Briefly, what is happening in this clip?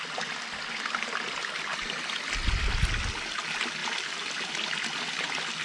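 Spring water pouring from a pipe spout into a stone basin.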